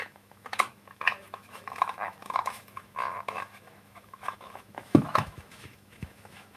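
Irregular light clicks and taps at close range, with one louder, duller knock about five seconds in.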